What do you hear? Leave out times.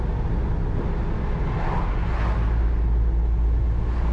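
Volkswagen T5 van with the 2.0 TDI four-cylinder diesel (84 hp) being driven, heard from inside the cab: a steady low engine and road rumble, with a few brief knocks scattered through.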